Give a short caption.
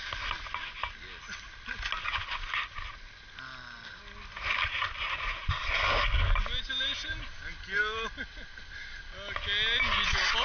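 Wind rushing over the camera as a tandem paraglider comes in low over gravel.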